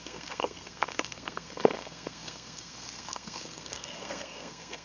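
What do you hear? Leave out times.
Close-miked chewing of a soft, sugar-dusted cream-filled donut, with many short, irregular wet mouth clicks.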